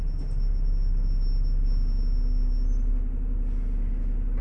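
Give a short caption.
A single-deck bus's engine and drivetrain heard from inside the passenger saloon as the bus is driven hard at road speed, with road rumble underneath.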